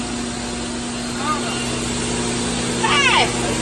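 Steady machine hum of a 400-ton Van Dorn hydraulic injection molding press running, a low electric drone with a few steady tones over it.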